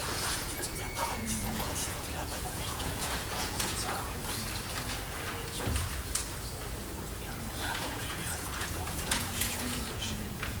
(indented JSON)
{
  "title": "Place de la Légion dHonneur, Saint-Denis, France - Médiatheque Centre Ville - Espace Travaille",
  "date": "2019-05-25 13:30:00",
  "description": "The working space, mostly filled with young students working and whispering very respectfully (recorded using the internal microphones of a Tascam DR40).",
  "latitude": "48.93",
  "longitude": "2.36",
  "altitude": "32",
  "timezone": "Europe/Paris"
}